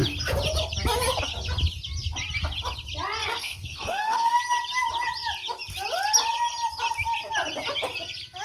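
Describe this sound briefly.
Domestic chickens calling while they feed.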